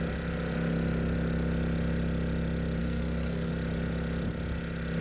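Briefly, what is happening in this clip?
Honda EU2200i inverter generator's single-cylinder four-stroke engine, converted to run on propane, running at a steady speed under a load of about 1,500 watts. It makes an even, unchanging hum.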